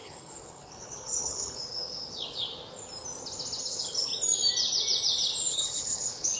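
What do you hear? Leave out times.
Several birds singing and chirping, calls overlapping, with bursts of rapid trilling notes recurring throughout, over a faint steady outdoor background.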